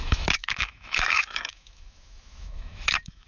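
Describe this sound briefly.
Low road rumble of a moving van, broken by several bursts of close scraping and rustling right at the microphone as the camera is moved and rubbed against things, with scattered clicks.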